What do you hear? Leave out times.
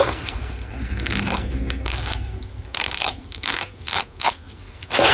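Clear plastic packaging crinkling and crackling as it is handled with long fingernails, a run of quick irregular crackles and clicks.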